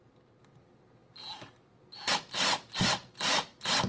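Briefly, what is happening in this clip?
Power drill driving a small screw through a bottle cap into a wooden handle in short trigger bursts.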